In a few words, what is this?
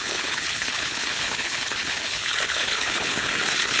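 water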